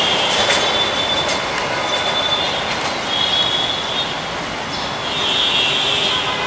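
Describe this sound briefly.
Passenger coaches of the Subarna Express rolling away along a curve, their wheels on the rails making a steady noise that slowly fades. High-pitched wheel squeal comes and goes several times.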